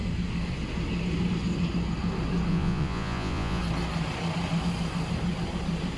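Diesel train engine running steadily at close range, with a strong, even low hum.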